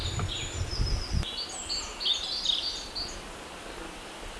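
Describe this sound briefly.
Woodland birds singing and calling in short, scattered phrases over a low rumble.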